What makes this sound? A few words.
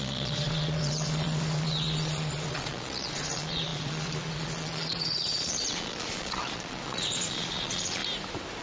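birds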